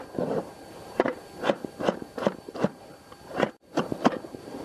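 Kitchen knife chopping a tomato on a wooden cutting board: an uneven run of sharp knocks, about two to three a second.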